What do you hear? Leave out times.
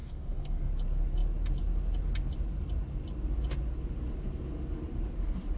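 Car driving on a road.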